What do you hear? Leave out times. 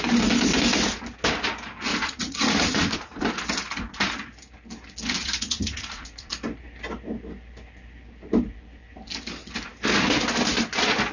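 Protective plastic film being peeled off a new flat-screen TV's screen, crinkling and crackling in bursts.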